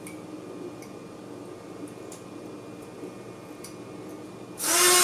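A few faint light ticks as a hand tool works the 3D-printed plastic gear, then near the end a small handheld rotary tool switches on and runs with a steady whine.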